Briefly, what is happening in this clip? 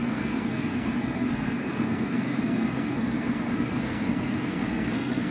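Commercial gas wok burner running on a high flame, a loud steady noise with no breaks.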